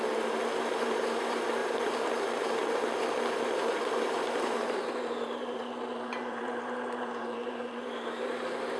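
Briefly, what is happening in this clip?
A few sharp clicks and knocks.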